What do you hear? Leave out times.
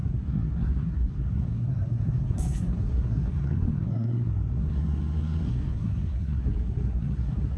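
Harley-Davidson Electra Glide's V-twin engine running steadily at low revs.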